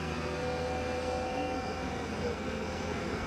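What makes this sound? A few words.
truck engine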